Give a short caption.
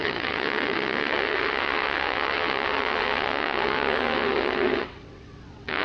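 Mud-racing vehicle's engine running hard, its pitch climbing slowly under a dense roar.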